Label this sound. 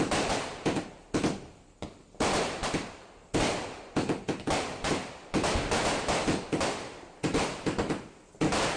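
fireworks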